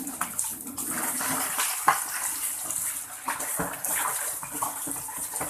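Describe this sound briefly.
Water running from a tap and splashing onto a wet concrete floor, unsteady as hands move through it, with a few sharp knocks.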